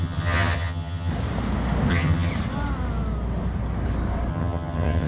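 Aerial firework shells bursting: three sharp booms, one at the start, the loudest about one and a half seconds in, and one near the end, over a low steady rumble.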